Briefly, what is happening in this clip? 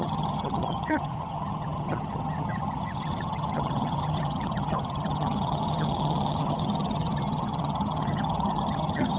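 Sharp-tailed grouse displaying on a lek: a scattered chorus of short clucking and cackling notes from several males, over a steady low rumble.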